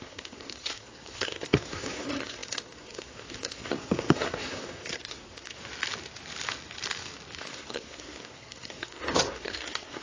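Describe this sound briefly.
Gym chalk crushed and crumbled by hand in a tray of chalk chunks and powder: irregular dry crunches and snaps over soft powdery rustling.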